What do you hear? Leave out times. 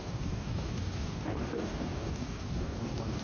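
Thunderstorm.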